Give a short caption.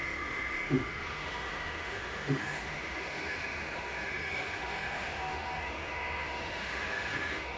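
Cordless electric pet clippers running with a steady buzz as they shave a Pembroke Welsh corgi's coat down short.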